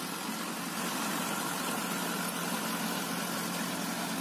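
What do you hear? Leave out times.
Mahindra Arjun 555 DI tractor's four-cylinder diesel engine running steadily under load while its rear-mounted rotary tiller churns through flooded paddy mud.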